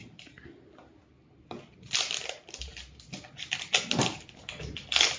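A few light clicks, then from about two seconds in a dense crinkling and crackling as the label is torn and peeled off a plastic water bottle by hand.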